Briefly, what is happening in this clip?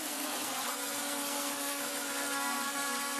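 DJI Mavic 2 Pro drone's motors and propellers whining close to the microphone over a hiss of rushing air. The pitch dips and recovers several times as the motors change speed.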